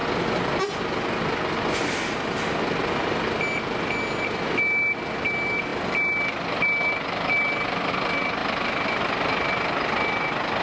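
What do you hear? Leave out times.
Fire engines' diesel engines running.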